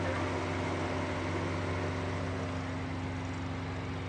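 Audi S3's turbocharged 2.0 TFSI four-cylinder, fitted with an aftermarket CTS turbo and open cone-filter intake, idling steadily.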